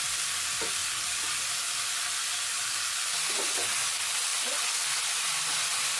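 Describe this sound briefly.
Raw potato wedges going into hot vegetable oil for chips.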